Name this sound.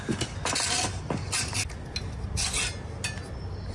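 hacksaw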